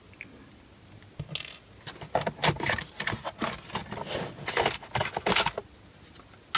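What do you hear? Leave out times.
Sharp clicks and clinks of plastic and metal as a screwdriver works the case and the optical-drive module is slid out of the side bay of a Getac S410 G2 rugged laptop.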